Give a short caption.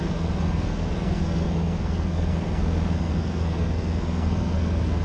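Cessna 152's four-cylinder Lycoming engine and propeller droning steadily in cruise, heard inside the cockpit with a constant rush of airflow noise.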